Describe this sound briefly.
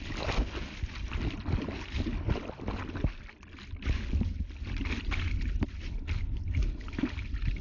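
Rushing whitewater churning around a camera held in the rapids, partly underwater.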